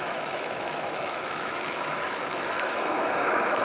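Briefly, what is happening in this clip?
Steady, muffled rush of water over an underwater camera as it moves along, with a faint steady whine underneath.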